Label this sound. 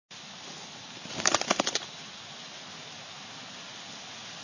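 bird wings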